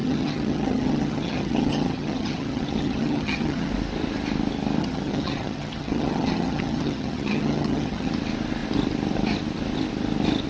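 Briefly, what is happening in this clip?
Kittens purring steadily, with small, frequent clicks of their tongues licking fur as they groom each other.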